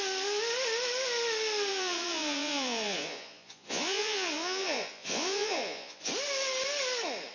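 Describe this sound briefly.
Die grinder with a Roloc disc whining as it cleans up a mounting boss on a BMW M52 engine block, its pitch sagging and wandering under load.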